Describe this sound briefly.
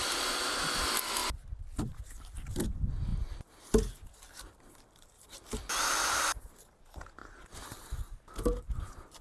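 Power drill running in two bursts.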